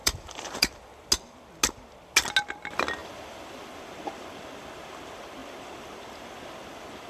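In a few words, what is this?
clinking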